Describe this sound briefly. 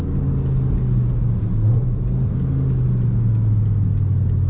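BMW M5 E60's V10 with a G-Power bi-supercharger kit, heard from inside the cabin.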